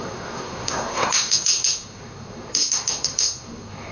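Light metallic clicks and clinks of a folding knife's small parts being handled as it is taken apart. They come in two quick clusters, one about a second in and another a second and a half later.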